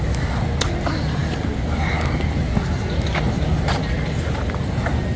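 Footsteps of slide sandals slapping on a paved walkway, a string of irregular sharp clicks over a steady low rumble.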